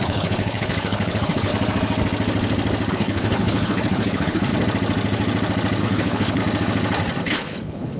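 Yamaha Viking's 686 cc single-cylinder engine idling with a steady pulse, then shut off about seven and a half seconds in with a short click.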